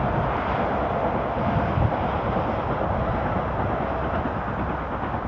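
Steady roar of motorway traffic, with the exhaust beat of BR Britannia Pacific 70013 Oliver Cromwell working hard on a steep climb under it.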